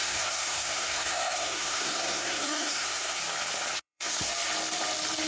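Whole spices and herbs sizzling in hot oil in an aluminium pot, a steady hiss. The sound drops out for a moment a little after three and a half seconds in.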